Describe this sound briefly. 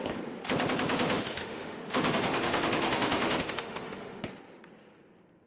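Degtyaryov DP light machine gun, pan-fed, firing three bursts of automatic fire.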